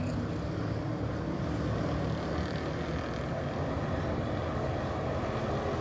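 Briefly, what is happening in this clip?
A pack of dirt-track stock cars racing around the oval with engines running hard. Engine pitches sweep up and down as cars pass close by.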